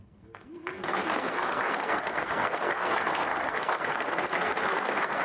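Audience applauding, breaking out about half a second in as a dense, steady clapping.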